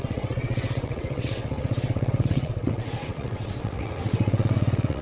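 A motor vehicle's engine idling with a fast, even low pulse, along with soft scuffing strokes about twice a second.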